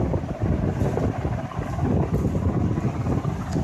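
Low, uneven rumbling noise on a phone microphone, like wind or handling noise, with no speech.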